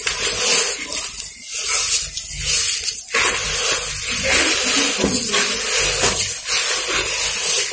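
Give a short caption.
A hand squeezing and crumbling wet sand, with gritty rubbing and crunching in uneven strokes.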